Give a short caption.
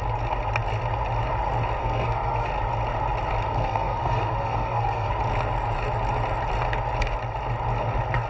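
Wind buffeting the microphone of a handlebar-mounted GoPro Hero 4 on a moving bicycle, with steady road rumble from the tyres coming through the bars. A few light clicks sound now and then.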